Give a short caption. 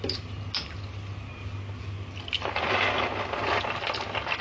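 Snail shells clattering against each other and the steel pot as a hand stirs and scoops them in water, in three bouts of rapid clicks, with water swishing in between. A low steady hum runs underneath.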